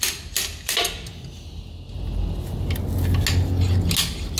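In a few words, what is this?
hammer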